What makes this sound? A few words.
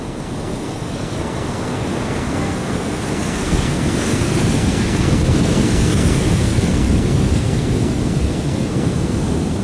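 ocean surf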